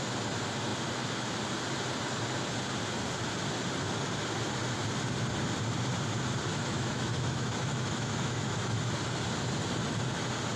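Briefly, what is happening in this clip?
Steady road and wind noise from a car driving along.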